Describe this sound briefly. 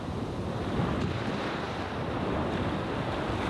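Ocean waves washing onto a sandy shore.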